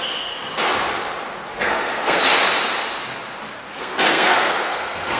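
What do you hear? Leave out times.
Squash rally.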